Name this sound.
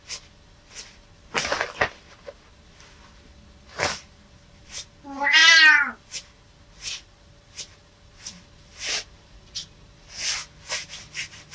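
cat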